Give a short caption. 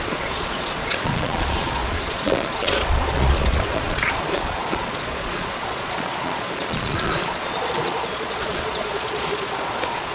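Lioness feeding on a warthog carcass: scattered sharp cracks and tearing from the bones and flesh, with a few low rumbles. Underneath, a steady chorus of insects chirping in an even, pulsing rhythm.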